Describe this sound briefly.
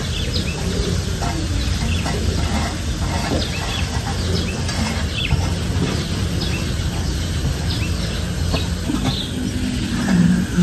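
Outdoor ambience: birds chirping now and then over a steady low rumble, with occasional scrapes of a garden spade on dry, sandy soil.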